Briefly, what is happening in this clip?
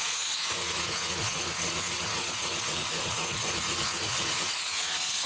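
A small motorised tool running steadily with a whirring, grinding noise.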